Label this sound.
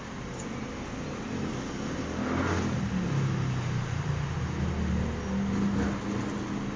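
motorcycle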